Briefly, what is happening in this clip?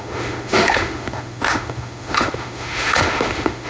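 Clear slime squeezed and worked in the hands, giving the sharp clicking pops of air pockets bursting, about six irregular clicks.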